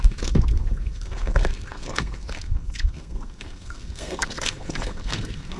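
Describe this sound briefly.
Water lapping and trickling against the hull of a small outrigger fishing boat, over a steady low rumble, with scattered small knocks and clicks.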